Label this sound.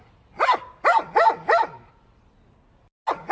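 dog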